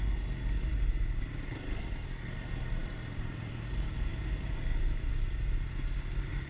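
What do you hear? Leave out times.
Kawasaki KLX 300 dirt bike's single-cylinder four-stroke engine running under way, the revs rising and falling.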